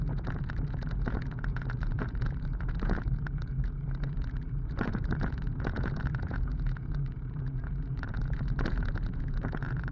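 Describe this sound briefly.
Bicycle riding over a dirt and gravel track: a steady low rumble of tyres and wind on the microphone.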